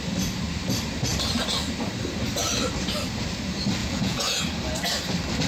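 MEMU electric train running along the line: a steady rumble of wheels on rail with irregular knocks over the rail joints. Two short hissing bursts come about two and a half and four seconds in.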